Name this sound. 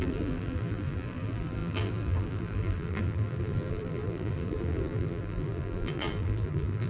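ratchet wrench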